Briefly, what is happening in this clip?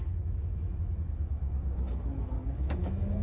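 A 1983 Chevrolet C6500 truck's engine rumbling heavily, heard from inside the cab.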